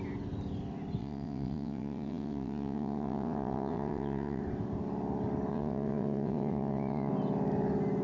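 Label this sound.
aircraft engine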